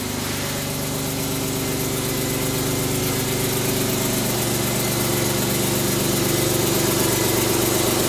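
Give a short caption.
2004 Honda Odyssey's V6 engine running at low speed as the minivan pulls into the garage. It grows steadily louder as the van comes closer, and its pitch shifts a few times.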